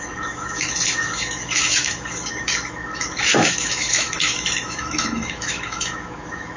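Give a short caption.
Plastic zip-lock bag and disposable plastic gloves crinkling and rustling in irregular bursts as hands handle the bag.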